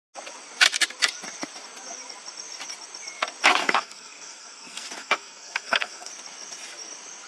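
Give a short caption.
Large knife striking and splitting bamboo poles.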